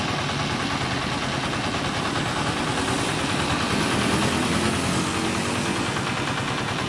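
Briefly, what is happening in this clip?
Kubota single-cylinder diesel engine running steadily, driving the belt-driven pump of an asphalt sprayer.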